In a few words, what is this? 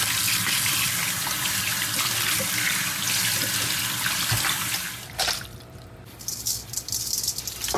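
water tap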